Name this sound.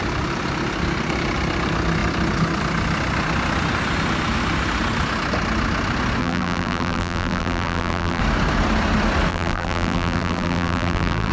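forklift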